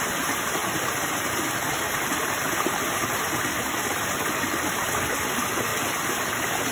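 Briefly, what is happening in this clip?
Stream water running into a small pool, a steady rushing hiss.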